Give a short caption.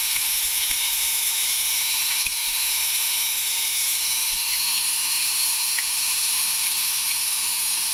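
Foley water splashing made by spraying an aerosol can through its thin nozzle tube into a glass of water: a steady hissing, bubbling rush standing in for a tap running into a sink drain, with a few faint clicks.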